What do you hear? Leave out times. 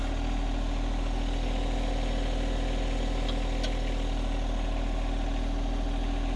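John Deere 1025R compact tractor's three-cylinder diesel engine idling steadily, with a couple of faint clicks.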